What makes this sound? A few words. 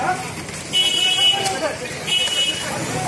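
horn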